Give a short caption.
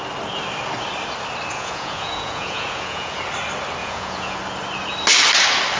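Two shots from a .22 Gamo Bone Collector break-barrel air rifle.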